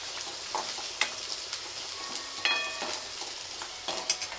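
Chopped onion sizzling as it sautés in hot oil in a kadhai, with a steel spoon scraping and clicking against the pan as it is stirred. One knock about two and a half seconds in rings briefly like metal.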